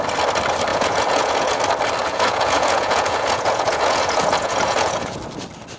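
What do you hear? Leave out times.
Aluminum jon boat on a wheeled dolly rolling over gravel and pavement: a steady rattling of the wheels and the hull.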